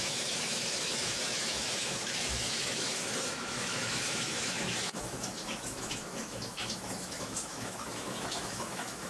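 Shower running behind a closed curtain: a steady hiss of falling water that drops abruptly about halfway through to a quieter rush with scattered splashes.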